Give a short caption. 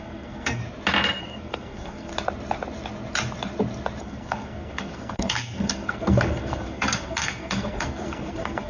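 Metal spoon stirring thick, wet batter in a stainless-steel bowl, with irregular clinks and scrapes of the spoon against the bowl.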